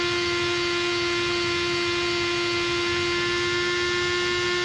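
Handheld rotary tool with a diamond-point bit running steadily: an even motor hum at one unchanging pitch, with a hiss above it.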